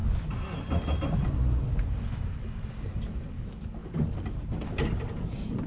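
Wind buffeting a microphone on a small boat at sea, a steady low rumble, with a few sharp knocks in the second half.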